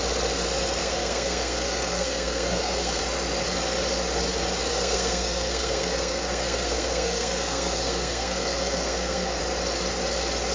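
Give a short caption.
Power sanding inside a segmented wooden bowl on a running wood lathe.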